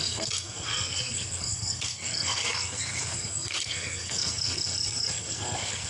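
Long iron digging bar jabbed down into hard ground at the bottom of a hole, four or five sharp strikes a second or more apart, where the diggers have just said they feel something hard. Crickets trill steadily behind it.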